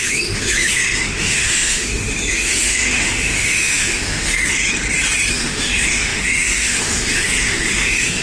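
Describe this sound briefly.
Tracks of a radio-controlled Caterpillar D6T model bulldozer squealing in short, irregular bursts as it crawls and pushes sand, over a steady low hum from its drive.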